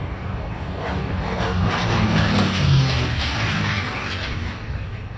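Propeller airplane engine flying past: the sound swells to a peak about halfway through, its pitch drops as it passes, then it fades.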